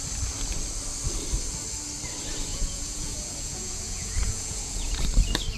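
Steady high-pitched insect chorus in summer vegetation, with low rumbling on the microphone underneath and a few short chirps near the end.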